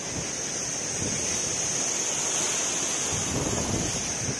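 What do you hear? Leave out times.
Waterfall crashing down a rock face close by, a steady loud rush of falling water, with gusts of wind buffeting the microphone.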